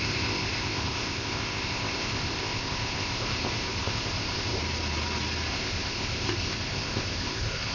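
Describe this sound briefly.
Homemade band sawmill running steadily, its blade sawing a large trembesi (rain tree) timber.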